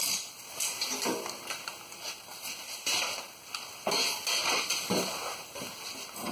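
Scattered light clicks and taps of hand tools and a bolt being handled while it is fitted back in, with a quick cluster of clicks about four to five seconds in.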